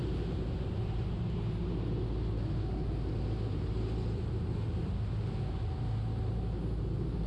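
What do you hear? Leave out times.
A passenger tour boat's engines running steadily at cruising speed: a loud, even low drone with a rush of water from the wake over it.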